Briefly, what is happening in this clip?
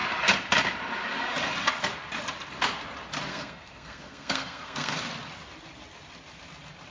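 Sheet-metal trays of a gravity-driven karakuri rack in aluminium profile rolling and sliding over ball-transfer units, a rattling roll broken by several sharp metal clacks as parts knock into their stops.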